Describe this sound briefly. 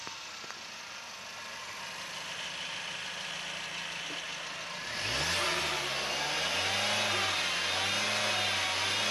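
LDV G10's turbocharged 2.0-litre four-cylinder petrol engine running, a used engine under test that the seller rates as good.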